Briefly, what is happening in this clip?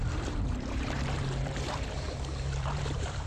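Chest waders sloshing and swishing through shallow creek water as a person wades, with small irregular splashes.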